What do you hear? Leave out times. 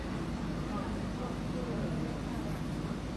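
Steady low background hum with faint, indistinct voices underneath.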